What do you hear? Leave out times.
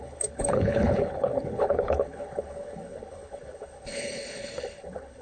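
Ambient sound-art soundtrack.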